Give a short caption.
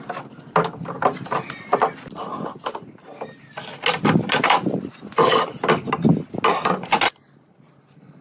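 Pieces of wood knocked and handled in a workshop: an irregular run of sharp wooden taps and thuds.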